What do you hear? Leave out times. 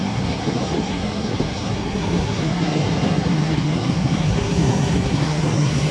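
InterCity express train of Mark 3 coaches passing at speed.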